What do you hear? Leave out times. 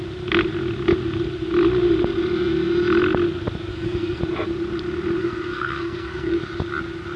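ATV engine running at low speed, heard from the machine itself.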